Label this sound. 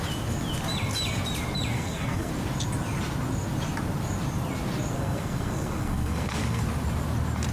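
outdoor ambience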